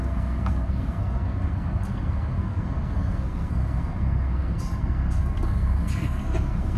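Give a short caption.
Steady low machinery drone inside a ferry's passenger deck, with a few faint knocks and rustles from close by.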